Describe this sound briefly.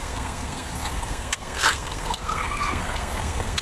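Mouth sounds of eating a ripe mango: sharp wet clicks and smacks of lips and tongue on the soft flesh, scattered irregularly, over a steady low rumble.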